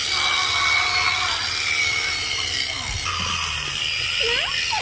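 Electric sheep shears running steadily with a constant motor whine as the fleece is clipped off a sheep.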